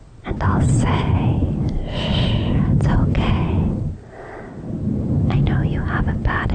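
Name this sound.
ASMR sounds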